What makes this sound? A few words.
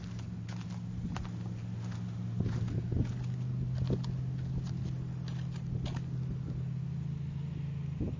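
mechanical hum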